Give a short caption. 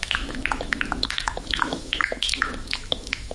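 Close-up wet mouth sounds.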